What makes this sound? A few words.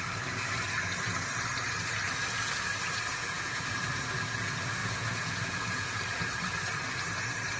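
water tap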